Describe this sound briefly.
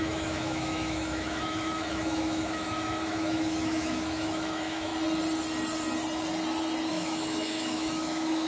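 Electric rotary car polisher with a buffing pad running steadily against car body paint while compounding it, a constant motor hum with a whir.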